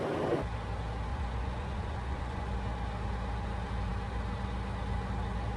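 Interior noise of a Freightliner Cascadia-based semi truck's cab. A rushing road-and-engine noise changes abruptly, less than a second in, to a steady low engine hum.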